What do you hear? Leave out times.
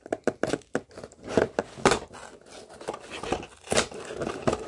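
Cardboard and plastic toy-box packaging being pulled open by hand: irregular crinkling, crackling and tearing, with sharp snaps as the easy-open tabs and flaps give.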